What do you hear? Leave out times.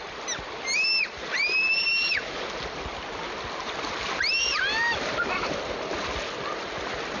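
River rapids rushing and splashing around an inflatable inner tube.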